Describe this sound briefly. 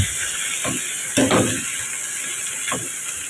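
Cauliflower and shrimp stir-frying in hot oil in a pan, sizzling steadily. A spatula scrapes and knocks against the pan now and then.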